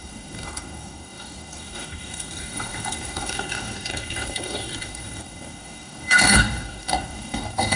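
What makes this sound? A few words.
pouring water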